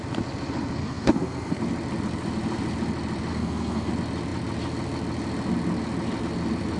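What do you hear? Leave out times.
Cummins ISC diesel engine of a 1999 NovaBus RTS transit bus running steadily, heard from on board.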